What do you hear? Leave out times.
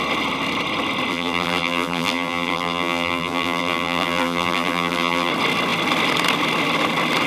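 Dune buggy engine running while it drives a bumpy dirt track, heard from on board.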